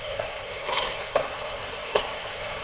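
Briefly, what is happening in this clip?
Vegetables in Schezwan sauce frying with a steady sizzle in a pot while boiled noodles are tipped in from a steel plate. A few short knocks and scrapes of the steel plate and wooden spatula against the pot.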